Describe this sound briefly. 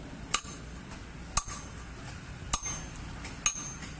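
Small hammer striking a chisel against the face of a stone grinding slab (sil), pecking fresh grooves into it.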